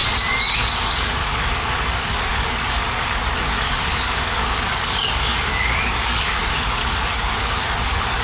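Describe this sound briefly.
Steady heavy rain, with a bird calling over it.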